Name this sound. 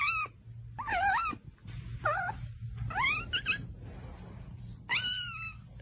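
cat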